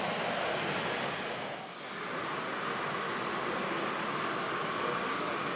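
Steady running noise of radio-controlled model construction vehicles, a model heavy-haulage truck and a crawler loader, with a brief drop in level about two seconds in.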